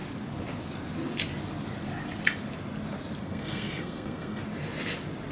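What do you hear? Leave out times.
Close-up sounds of a person eating rice and fried fish by hand: chewing with wet lip smacks and a few sharp mouth clicks.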